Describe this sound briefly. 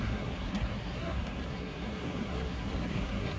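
1994 Subaru Sambar van at highway speed, about 75–80 km/h, heard from the cab: the rear-mounted engine and e-CVT drone steadily over heavy wind and road noise.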